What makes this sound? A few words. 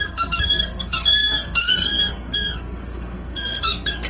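squeak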